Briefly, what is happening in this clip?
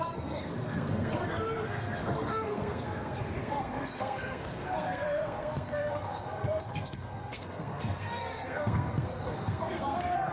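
A basketball bouncing on a hardwood gym floor during play, with voices calling out across the court, all echoing in a large hall.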